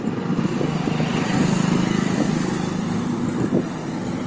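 Road traffic heard from a moving bicycle: a motor vehicle's engine swells past, loudest about one and a half seconds in, over a steady rush of road noise.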